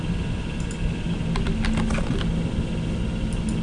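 Computer keyboard and mouse clicks while drafting: a quick run of clicks about halfway through and two more near the end.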